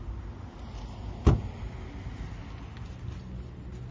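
A car door slammed shut once, a sharp thud about one and a half seconds in, over a steady low rumble of road traffic.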